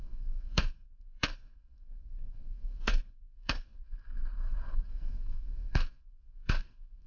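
Tanfoglio Stock II 9x19 pistol firing seven shots, mostly in pairs a little over half a second apart, with short gaps between the pairs.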